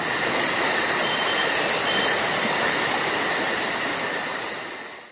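Insects chirping: a steady high trill with a faster pulsing chirp above it, about five pulses a second, over a soft hiss of outdoor ambience. It fades out near the end.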